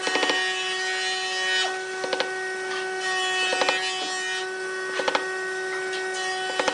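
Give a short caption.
Claw hammer driving steel nails into a wooden board.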